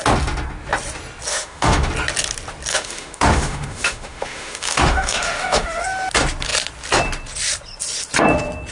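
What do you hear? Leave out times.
Garlic cloves being peeled and trimmed with a small knife on a wooden cutting board: irregular sharp taps and clicks of the blade and cloves against the board.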